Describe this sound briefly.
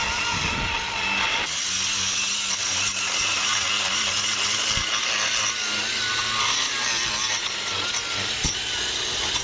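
String trimmer running steadily at speed as its line cuts grass along a lawn edge.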